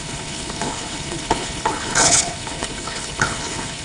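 Risotto being stirred and stock ladled from a stockpot: light clinks and taps of a utensil against the pots, with a brief hiss of sizzling about halfway through.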